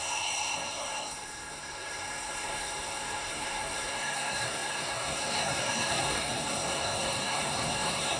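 Handheld electric heat gun running, a steady fan hum with a whine over it; the sound drops for about a second a second in, then carries on steadily.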